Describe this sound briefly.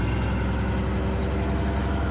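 Heavy diesel engines running, with a truck engine changing pitch as it drives over sand and bulldozers working nearby.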